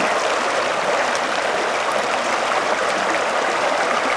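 Shallow creek running over a rocky bed: a steady rush of flowing water.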